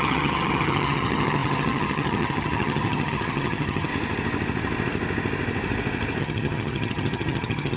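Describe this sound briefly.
Two-wheel power tiller's single-cylinder diesel engine running steadily under load as its cage wheels churn through deep paddy mud.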